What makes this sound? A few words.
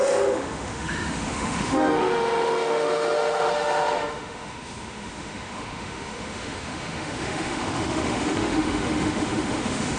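freight train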